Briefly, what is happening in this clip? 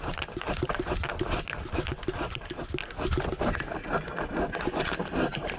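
Fiskars Power Lever pole saw's pruning blade sawing through a thick tree limb, a continuous run of rasping back-and-forth strokes of the saw teeth in the wood.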